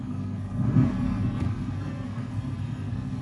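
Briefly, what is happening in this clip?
Pneumatic upholstery staple gun firing staples into a fabric-covered cushion frame.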